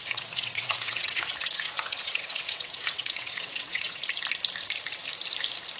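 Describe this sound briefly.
Tempura-battered shrimp deep-frying in hot oil: a steady sizzle thick with fine crackles as the wet batter bubbles and sets.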